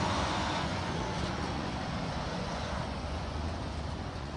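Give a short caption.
Diesel semi-trucks with trailers running and pulling past close by.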